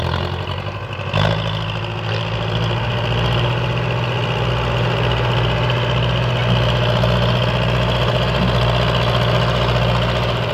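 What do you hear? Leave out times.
Diesel engines of tractors hauling a heavily loaded soil trolley: a Belarus 510 pulling.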